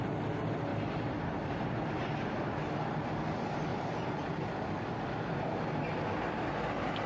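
Intercity coach's diesel engine running at low speed as the bus turns slowly, over steady road traffic noise; the noise grows a little louder near the end as a motor scooter passes close by.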